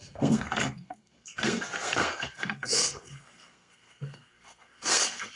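A paper towel rustling and crinkling in the hands in the first half, then two short bursts of nose-blowing into it, about two and a half seconds in and about four and a half seconds in.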